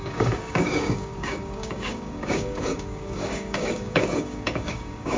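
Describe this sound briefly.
Wooden spatula stirring and scraping chopped mushrooms around a nonstick frying pan: a string of irregular scrapes and knocks.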